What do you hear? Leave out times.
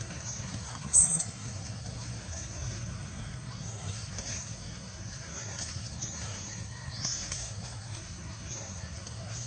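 Outdoor ambience: a steady low hum with many short, high-pitched chirps and squeaks scattered throughout.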